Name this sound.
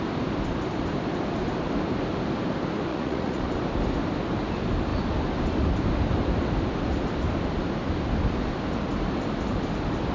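waterfall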